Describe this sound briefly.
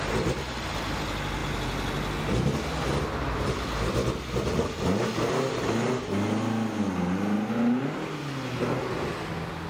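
Alfa Romeo Giulia 1600 Sprint GT's twin-cam four-cylinder engine running at low speed with a rhythmic pulse.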